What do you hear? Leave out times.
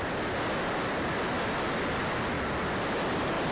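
Loud, steady rushing of wind and propeller noise picked up by a keychain camera riding on an electric Dynam Pitts RC plane in flight, with no distinct motor tone standing out.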